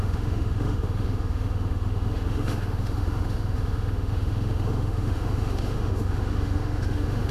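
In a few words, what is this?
motorcycle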